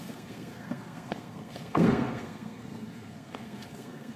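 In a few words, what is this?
car door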